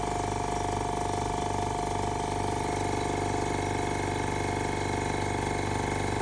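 MAX AK-615P portable electric air compressor (690 W motor) running smoothly under test: a steady hum with a light, regular pulsing of about four beats a second.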